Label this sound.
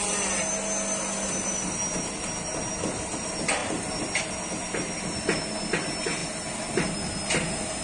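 power tool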